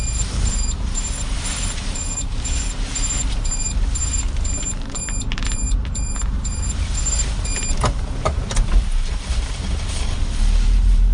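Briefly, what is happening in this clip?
Suzuki Jimny JA22's 660 cc turbocharged three-cylinder engine running as the car moves off slowly, heard from inside the cabin as a steady low rumble.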